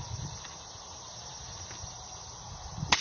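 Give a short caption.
Sharp clicks and cracks over a low outdoor rumble.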